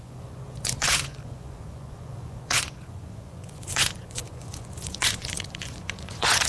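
Sharp cracking and crunching snaps: a few spaced out over the first five seconds, then coming thick and fast near the end, over a faint steady low hum.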